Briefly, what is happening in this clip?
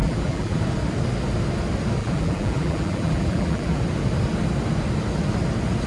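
Steady low rumble inside the cabin of an Airbus A319 taxiing with its CFM56 turbofan engines running, with a faint steady whine above the rumble.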